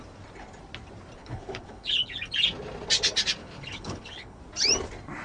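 Budgies chirping in three short bursts about a second apart, the last with quick rising notes.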